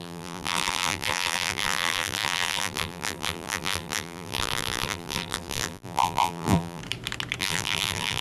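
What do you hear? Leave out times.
Typing on an Akko ACR Pro Alice Plus mechanical keyboard with Akko Crystal switches, an aluminium plate, case foam and stock ASA keycaps: fast runs of key clacks broken by two short pauses, with stretches of single, separate key presses.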